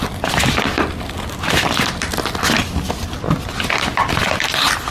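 Paper envelope crinkling and crackling in the hands as it is worked open, in irregular crackles and rustles.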